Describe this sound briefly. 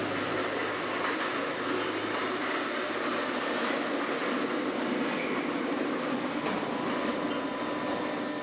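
Loud, steady whir of running workshop machinery, with several steady whining tones over a rushing noise.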